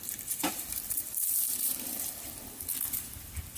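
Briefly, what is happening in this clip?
Dry tucum palm leaves rustling and tearing as they are handled and stripped by hand for their fibre: soft, irregular crackles and ticks.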